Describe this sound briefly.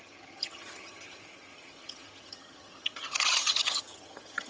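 Fried papad bitten and chewed.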